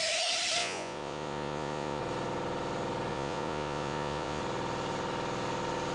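Air die grinder with a sanding pad whining against a metal racing propeller blade, cutting off with a click just under half a second in. An air compressor then runs steadily, catching up on pressure after the grinding.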